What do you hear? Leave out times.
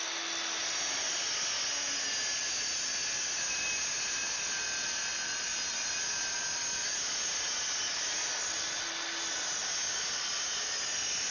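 DeWalt DCS781 60V cordless miter saw's brushless motor spinning up with a rising whine.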